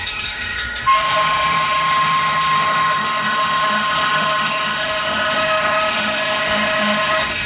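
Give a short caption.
Air horn of Pacific Electric interurban car 418 sounding long, long, short, long blasts, the grade-crossing signal, as the car approaches. After the last blast the car's wheels roll past on the rails.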